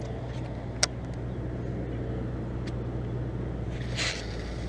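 A steady low motor hum, with one sharp click about a second in and a brief rushing noise just after four seconds.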